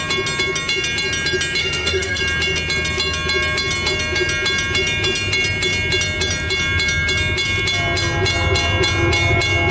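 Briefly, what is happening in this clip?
Level-crossing warning bells ringing rapidly while a freight train approaches. Its horn sounds in several blasts that grow louder.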